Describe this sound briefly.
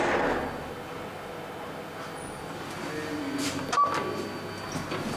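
KONE elevator car settling at a floor with a couple of clunks.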